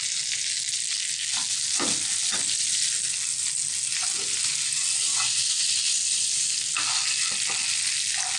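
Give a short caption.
Hot oil sizzling steadily around coated stuffed pomfret in a shallow frying pan, easing off slightly with the flame turned off. A few light knocks against the pan come as the fish are lifted out.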